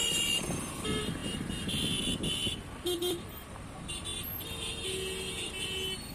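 Vehicle horns honking over the steady rumble of engines in congested road traffic: several toots at different pitches, some high and some low, with a longer stretch of overlapping horns in the second half.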